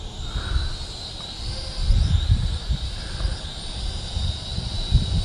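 Small toy quadcopter's motors and propellers giving a steady high-pitched whine while it flies, with wind buffeting the microphone in irregular low gusts.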